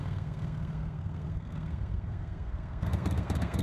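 Low, steady engine rumble that gets louder and rougher about three seconds in.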